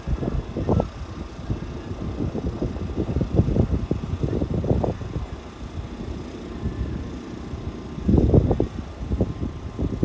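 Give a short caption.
Wind buffeting the microphone in irregular low rumbling gusts.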